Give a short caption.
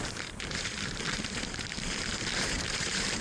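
Skis running fast over snow: a steady crackling hiss of the bases scraping and rattling on the snow surface.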